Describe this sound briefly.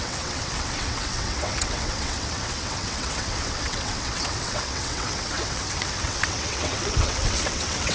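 Rain falling steadily, an even hiss with scattered drops tapping on a surface and a few louder taps.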